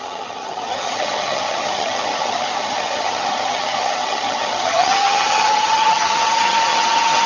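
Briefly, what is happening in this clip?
Unix UN-A3056 Super D+ hair dryer blowing, a rush of air with a motor whine, starting on the low setting with its nozzle removed.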